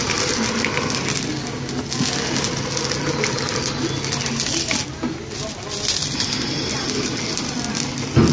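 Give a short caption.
An electric frame-wire embedder heats the wire and melts it into a beeswax foundation sheet, giving a faint sizzling crackle over a low steady hum.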